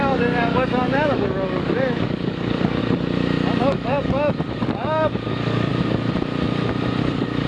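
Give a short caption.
ATV engine running at a steady cruising pitch while the quad rides along a gravel road, with a few short exclamations from the rider.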